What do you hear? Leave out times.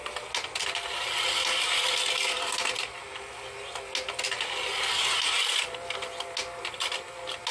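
Battery-powered children's plastic track toy running.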